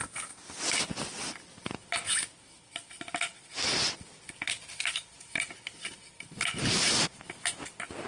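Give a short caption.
Kitten play on a bed: bedding and fabric rustling and scratching in irregular bursts, with small clicks and scrapes and quiet gaps between.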